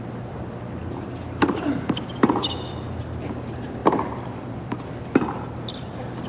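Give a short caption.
Tennis rally on a hard court.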